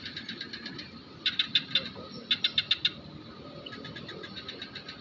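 Birds chirping: steady trains of quick, high chirps, with two loud runs of rapid notes about a second in and again around the middle.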